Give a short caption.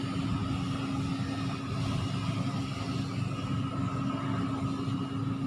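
Crawler crane diesel engines running steadily under load, a constant drone with a steady hum.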